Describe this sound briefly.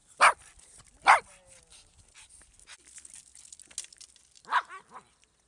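Small pug–shih tzu mix (pugzu) giving short, loud demand barks at a stick held out to it, wanting it thrown.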